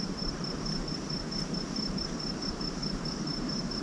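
A cricket chirping faintly and steadily: a thin, high trill in even, rapid pulses.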